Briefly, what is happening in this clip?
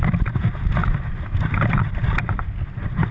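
Mountain bike ridden fast down a dirt singletrack: a steady rumble of wind on the microphone riding with the bike, broken by quick irregular rattles and knocks as the bike jolts over the bumpy ground.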